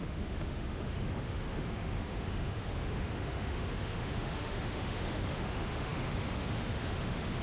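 Steady roar of the flooded Orange River pouring over Augrabies Falls, a continuous rushing noise that grows a little louder and brighter about halfway through.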